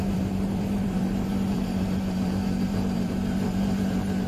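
Motor rickshaw engine running steadily while under way, heard from the passenger seat: a loud, even drone over rushing road noise.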